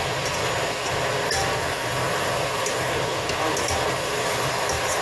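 Plastic spatula clicking and scraping against a wok while beef slices and zucchini are stir-fried: a few sharp clicks, the strongest about one and a half seconds in, over a steady hiss.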